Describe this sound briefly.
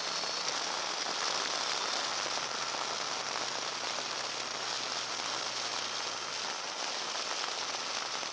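Motorcycle riding at speed, heard from a leg-mounted action camera: loud, steady wind rush over the microphone, with the engine's whine faintly rising and falling underneath as the throttle changes through the bends.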